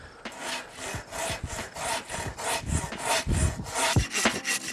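Silky Katanaboy 1000, a large folding Japanese pull saw with big impulse-hardened teeth, sawing through a log in quick back-and-forth strokes, about four a second. The strokes grow sharper and louder about four seconds in.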